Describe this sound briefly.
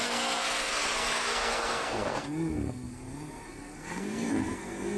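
BMW M8 Competition's 4.4-litre twin-turbo V8 revving up and held at high revs as the rear wheels spin on a wet, slushy road in a donut, under a loud hiss of spinning tyres.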